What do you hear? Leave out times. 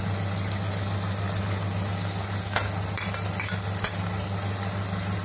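Chicken, tomato and vegetables sizzling in a stainless steel saucepan, a steady hiss, with a few sharp clinks of utensils against the pan. A steady low hum runs underneath.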